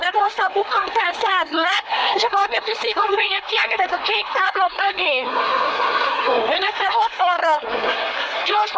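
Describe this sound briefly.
A co-driver's voice calling rally pace notes in Hungarian almost without pause, heard through the helmet intercom over the car's engine and road noise.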